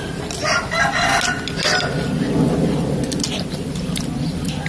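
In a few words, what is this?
rooster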